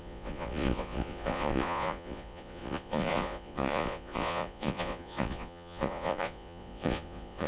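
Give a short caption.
Crisp, irregular crunches and clicks of packed freezer frost: first a chunk of frost crunched close to the microphone, later a metal spoon scraping and scooping frost off the freezer walls.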